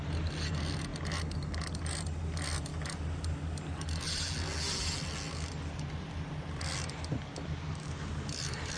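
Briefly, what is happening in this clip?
Penn Battle II spinning reel working against a hooked big redfish, its gears and drag clicking and hissing in short bursts over a steady low motor hum.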